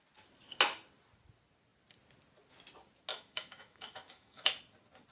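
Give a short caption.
Small metal parts handled and fitted together by hand: a steel plate, bolt and copper braid earth strap giving scattered light clicks and taps.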